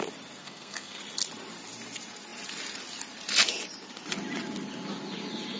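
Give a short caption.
Handling of a fishing net as fish are picked out into a bamboo basket: mesh rustling with a few sharp slaps and clicks.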